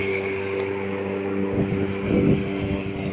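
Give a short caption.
Corded electric lawn mower's motor and blade running with a steady, even hum as it is pushed over grass.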